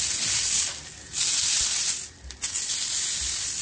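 Chicken tikka skewer sizzling in olive oil on a hot, heavy dosa griddle as it is turned over with a flat metal spatula. The sizzle drops away briefly twice, about a second in and again just past two seconds.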